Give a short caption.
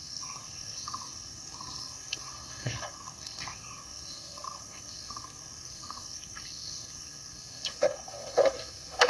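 Hands splashing and squelching in a shallow muddy puddle a few times.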